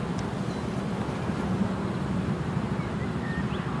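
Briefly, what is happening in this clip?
Steady low running hum and rumble of a ride-on miniature railway train passing with its passengers.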